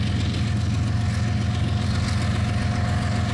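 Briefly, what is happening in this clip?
Diesel-electric locomotives of a Kansas City Southern de México freight train running steadily as they roll slowly past, the deep engine sound with a faint steady whine above it, growing gradually louder.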